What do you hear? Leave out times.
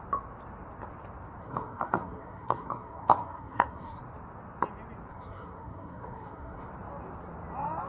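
Pickleball paddles hitting the hard plastic ball during a rally.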